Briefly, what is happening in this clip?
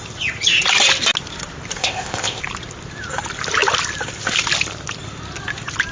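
Wet mud and shallow water sloshing and squelching as hands and a steel bowl scoop through a muddy canal bed, in irregular splashes and slaps.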